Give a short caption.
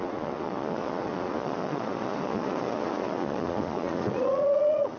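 Whitewater rapids on the Ocoee River rushing and churning around a raft, a steady dense roar of water.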